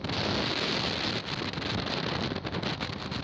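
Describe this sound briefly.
Wind buffeting a phone's microphone on a moving motorcycle at road speed: a loud, uneven rush with irregular gusts.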